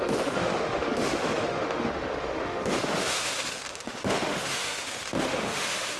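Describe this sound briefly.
Fairey III 28-shot barrage firework cake firing.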